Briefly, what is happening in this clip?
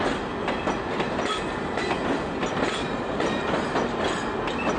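Railway coaches rolling past on jointed track, their wheels clicking over the rail joints, with some wheel squeal.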